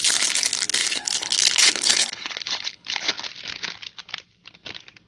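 Wrapper of a 2018 Bowman baseball card pack being torn open and crinkled by hand: a dense run of crackling that thins out to scattered crinkles after about four seconds and stops just before the end.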